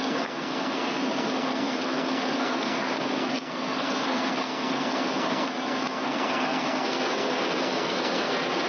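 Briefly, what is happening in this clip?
Fire apparatus pumping: a steady engine drone under the broad rush of hose streams and the burning building.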